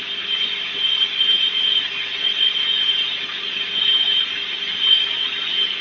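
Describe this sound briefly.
Water-cooled tile saw's water pump running with a steady low hum and a high whine, the blade motor not yet started.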